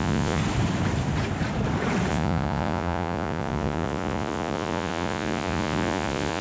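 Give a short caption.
Sea surf washing onto a pebble beach.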